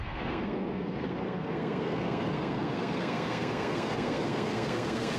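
C-130J Hercules' four Rolls-Royce AE 2100 turboprop engines and propellers running at power, a steady dense roar with a low hum underneath that grows brighter and slightly louder from about one and a half seconds in.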